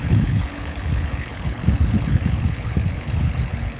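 Wind buffeting the microphone of a camera riding on a moving bicycle, heard as an uneven low rumble in gusts over a steady hiss.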